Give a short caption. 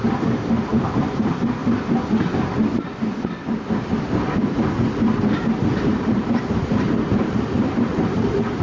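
Steam-hauled train running, heard from an open carriage window: a steady rhythmic clatter of the coach wheels over the rail joints.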